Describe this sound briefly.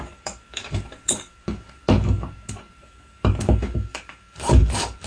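Cordless drill-driver driving screws through a roller-blind's metal wall bracket.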